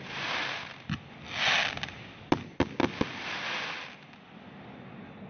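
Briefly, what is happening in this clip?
Aerial fireworks going off: a rapid string of launch thumps and bursting shells in quick succession.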